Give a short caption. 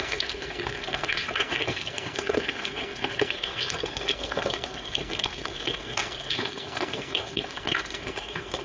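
Eggs frying in hot oil in a shallow pan.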